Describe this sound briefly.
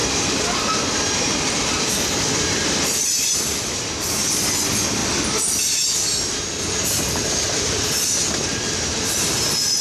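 Freight train's cars rolling past close by: a steady, loud rumble and clatter of steel wheels on the rails, with brief high wheel squeals now and then.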